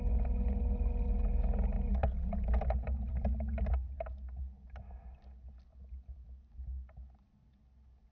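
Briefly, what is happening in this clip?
A small boat's motor running at a steady pitch.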